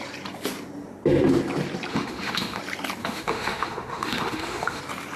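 Foamy soapy water being stirred in a plastic basin with a plastic spoon: soft wet swishing with light clicks of the spoon against the basin, and one sudden thump a little over a second in.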